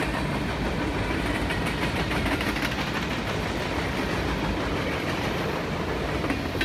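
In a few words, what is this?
freight train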